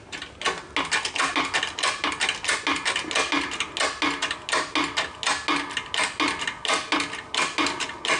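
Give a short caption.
Hydraulic shop press pressing fifth gear onto a T5 five-speed transmission's mainshaft.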